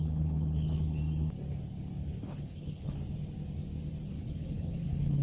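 Low, steady drone of a distant engine. It drops in level about a second in, then swells again near the end.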